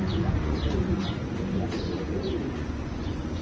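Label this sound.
pigeon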